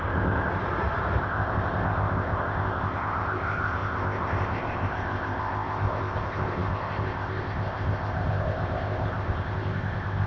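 Model steam locomotive and its freight cars running past on the layout track: steady running noise of wheels rolling on the rails.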